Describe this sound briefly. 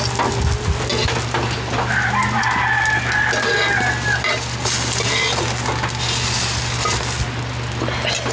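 Mushroom fritters sizzling in oil in a wok over a wood fire, with scattered clicks and crackles.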